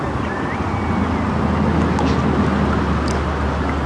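Open-air ambience with a steady low hum, a few faint short rising bird chirps and a couple of small clicks.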